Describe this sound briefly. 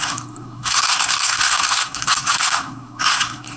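A QiYi MS 4x4 speed cube being turned fast by hand: rapid flurries of light plastic clicks and clacks from the layers, with short pauses between. The cube is heavily lubed out of the box and turns very light and fast, and its outer layers are catching as it turns.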